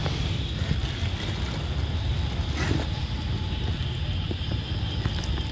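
Steady low rumble of wind on the microphone, with a thin steady high hum and a few faint clicks; a brief rustle about three seconds in.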